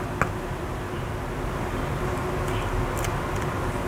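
Light clicks and taps from handling a boxed tarot card set: two quick clicks at the start and two more near the end, over a steady hiss.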